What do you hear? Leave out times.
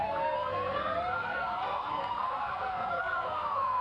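Several emergency-vehicle sirens wailing at once, each rising and falling slowly and over and over at slightly different pitches.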